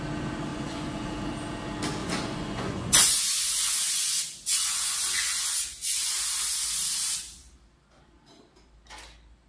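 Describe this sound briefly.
Steady hum of a multi-station rotary hydraulic brake-pad press with light clicks.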